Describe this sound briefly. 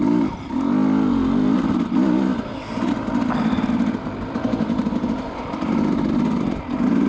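Two-stroke enduro dirt bike engine revving up and falling back over and over as the throttle is opened and closed while riding. The loud pulls are broken by a few brief lulls where it drops off.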